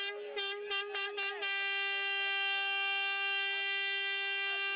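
Air horn blown by a spectator: several short toots in the first second and a half, then one long steady blast at a single high pitch.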